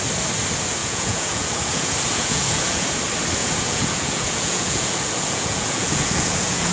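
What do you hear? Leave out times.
Ocean surf washing onto the beach in a steady hiss, with wind buffeting the microphone.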